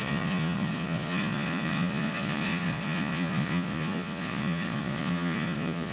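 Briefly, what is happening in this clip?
Steady low drone of a trailer-mounted glassblowing furnace running.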